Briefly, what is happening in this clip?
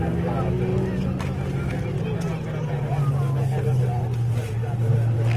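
Engines of several folkrace cars racing on the circuit, their revs rising and falling and overlapping as the cars accelerate and lift off.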